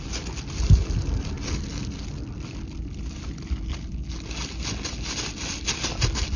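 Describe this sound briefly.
Plastic disposable glove crinkling and rustling as a gloved hand holds and fills a cooked jumbo pasta shell. Now and then a light click or knock.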